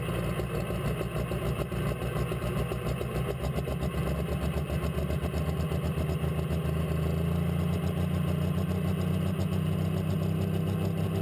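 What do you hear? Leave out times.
Pulling tractor's diesel engine running loud and steady through its single straight stack, heard close from the driver's seat.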